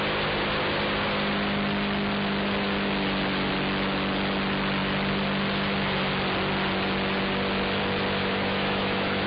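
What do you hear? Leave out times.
A quarter-scale RC Piper J3 Cub's motor and propeller running steadily in flight, heard loud and close from an onboard camera mic with heavy wind rush.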